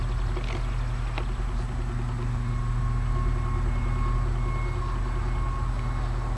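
Radio-controlled P-51D Mustang model airplane flying at a distance, its motor a thin steady drone that becomes audible about two seconds in, under a steady low rumble.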